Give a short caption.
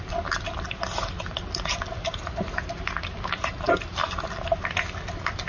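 A puppy eating dry kibble from a stainless steel bowl: irregular crunches and small clicks of kibble and teeth against the metal.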